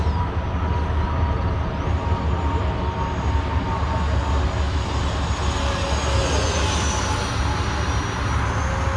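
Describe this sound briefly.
The electric ducted fan of a Freewing F-22 Raptor 64mm EDF model jet, running in flight with a thin high whine that shifts in pitch a couple of times as it passes, over a steady low rumble.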